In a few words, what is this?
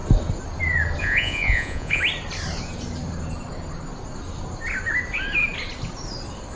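songbird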